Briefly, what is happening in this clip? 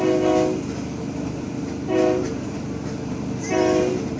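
Train running with a steady rumble, heard from inside a carriage, while the train's horn sounds three short blasts.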